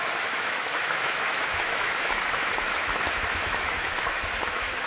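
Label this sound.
audience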